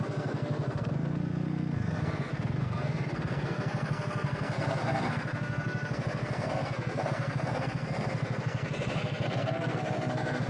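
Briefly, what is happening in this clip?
Engine of a Wolf Rugby 150cc scooter running steadily at a slow crawl, heard close up from the bike.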